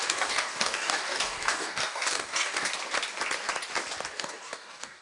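Audience applauding, dense steady clapping that tapers off and stops near the end.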